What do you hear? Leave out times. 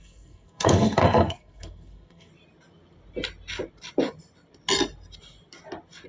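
Steel kitchen knife scraping and clicking against an aluminium baking tin as squares of set barfi are pried loose.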